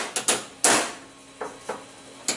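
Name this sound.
hammer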